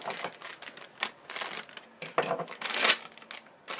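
Foil blind bag crinkling and tearing as it is ripped open by hand: a rapid run of sharp crackles and rustles, loudest about three seconds in.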